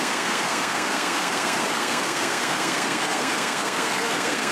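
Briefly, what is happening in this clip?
Waterfall pouring over mossy rock ledges into a pool: a steady, loud rush of falling water.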